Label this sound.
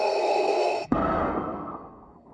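respirator breathing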